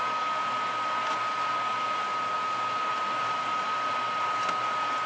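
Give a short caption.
Over-the-stove exhaust fan running steadily: an even rush of air with a steady high whine. A few faint clicks, from metal tongs against the sheet pan, sound over it.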